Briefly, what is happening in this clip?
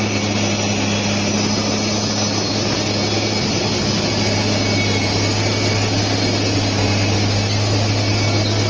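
Rail track-laying machine running with a steady, loud low hum over constant machinery noise.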